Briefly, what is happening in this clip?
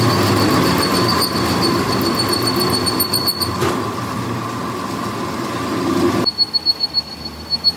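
Heavy factory machinery running with a steady mechanical din.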